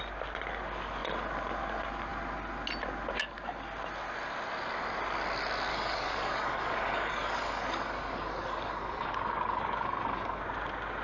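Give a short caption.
Scania truck's engine running steadily, as it does while powering the loading crane, with a few sharp clicks and knocks now and then.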